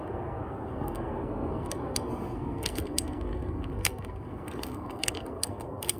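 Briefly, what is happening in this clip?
Camera handling noise as it is moved and repositioned.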